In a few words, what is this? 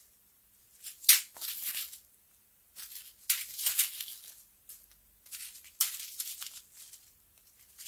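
plastic bag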